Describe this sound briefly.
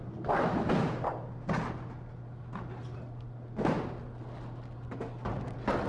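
Thin sheet metal being pulled off a slatted cutting table and handled.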